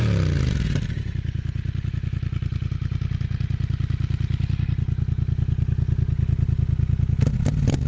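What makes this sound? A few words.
motorcycle exhaust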